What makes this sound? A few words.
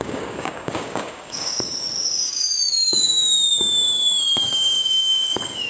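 firework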